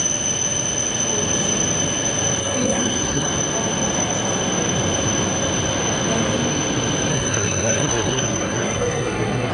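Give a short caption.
Coupled E5 and E6 series Shinkansen train running slowly along the platform.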